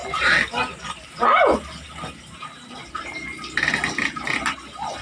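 Heavy vinyl-upholstered storage-sofa panels being handled, with rustles, rattles and knocks. About one and a half seconds in comes one short, loud squeal that falls in pitch.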